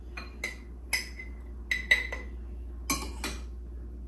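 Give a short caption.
Metal spoon clinking against ceramic bowls and a glass mason jar as chopped vegetables are scooped up and spooned in. There are about a dozen short, bright clinks, several in quick pairs or threes.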